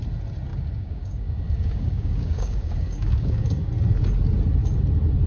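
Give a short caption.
Steady low rumble of a car driving, heard from inside the cabin.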